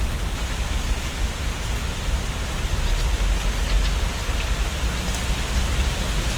Tempelhofer Feld, Berlin, Deutschland - falling leaves
gray autumn day, light breeze in the poplars, some rain drops and leaves are fallig down.
(SD702, AT BP4025)
11 November 2012, 14:00